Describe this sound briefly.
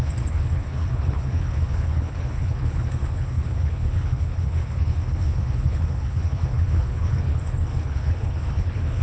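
Boeing 737-800 airliner on final approach, its jet engines heard as a steady low rumble.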